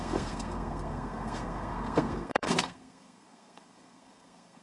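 Someone getting out of a car's driver seat, with rustling and a few light knocks. About two and a half seconds in the car door shuts with a sharp thud.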